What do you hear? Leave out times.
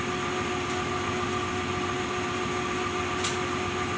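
1980 Candy Primato washing machine in its final spin at 500 rpm: the drum spinning steadily, with a steady motor whine over the rush of the spin.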